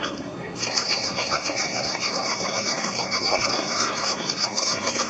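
A spoon stirring salt into vinegar water in a ceramic bowl, scraping and clicking rapidly against the bowl from about half a second in.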